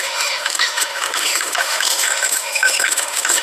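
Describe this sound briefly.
Pliers snapping and cracking 3D-printed plastic support material off a print, many sharp clicks of plastic breaking in quick, irregular succession.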